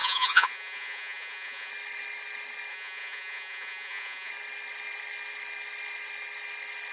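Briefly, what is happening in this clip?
Soldering iron pressing desoldering braid onto fluxed circuit-board pads.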